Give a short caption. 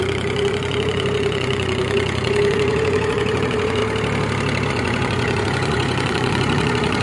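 Massey Ferguson 135 tractor engine running steadily under load as it pulls a cultivator through wet mud, growing louder as the tractor comes closer.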